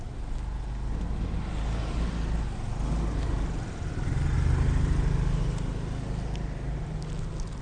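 A motor vehicle drives past on the street, its low engine rumble and road noise swelling to a peak about four to five seconds in, then fading.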